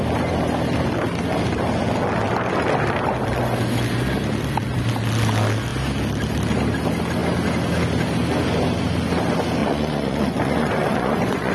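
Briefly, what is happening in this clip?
Motorcycle engine running while riding in traffic, its low drone rising and falling in pitch as the throttle changes, with wind rushing over the microphone.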